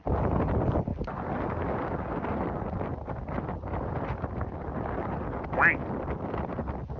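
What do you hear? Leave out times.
Fierce wind buffeting the microphone.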